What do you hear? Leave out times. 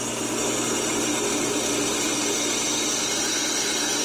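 Drill press running with its twist bit cutting a bolt hole through a threaded pipe flange into a brake drum hub.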